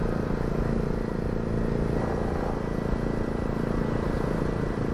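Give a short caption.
Yamaha Sniper underbone motorcycle's single-cylinder engine running on the move, under heavy wind rumble on a helmet-mounted microphone.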